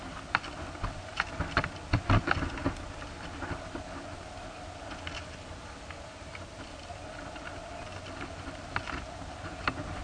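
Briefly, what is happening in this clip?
Muffled clicking and knocking of a high-altitude balloon's onboard camera payload, over a steady low hum.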